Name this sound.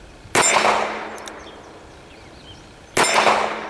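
revolver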